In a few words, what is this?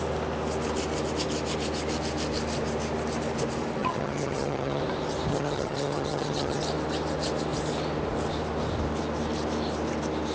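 paint scraper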